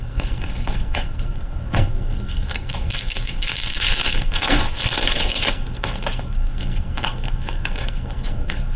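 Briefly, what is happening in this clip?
Hockey card pack wrappers being torn open and crinkled by hand, with cards rustled between the tears.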